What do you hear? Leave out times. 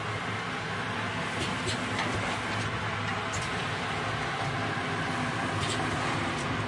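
Automatic film packaging machine wrapping bully sticks, running with a steady mechanical hum and a scatter of sharp clicks.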